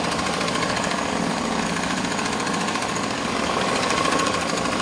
Soundscapes > Urban
A pneumatic drill on a building site, recorded from a second story window via Zoom H2n. The drill runs in short bursts, breaking up concrete, a small cement mixer runs in the background. The drilling stops briefly, before continuing.